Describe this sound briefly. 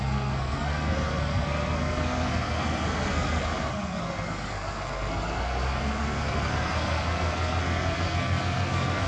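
Caterpillar wheel loader's diesel engine running under load while it pushes and scoops earth with its grapple bucket. The engine note rises and falls.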